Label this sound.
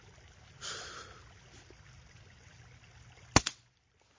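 gunshot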